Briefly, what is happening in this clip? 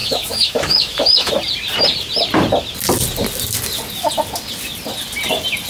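A brood of chicks peeping rapidly and shrilly while a hen clucks in a steady, low rhythm.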